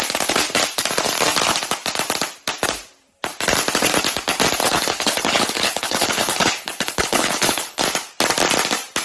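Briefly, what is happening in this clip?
Ground fireworks going off in a dense, rapid run of loud cracks and bangs, with three short breaks.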